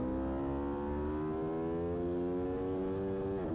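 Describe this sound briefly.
Aprilia Tuono V4 1100 Factory's V4 engine running hard on track, heard from a mic in the front fairing with some distortion.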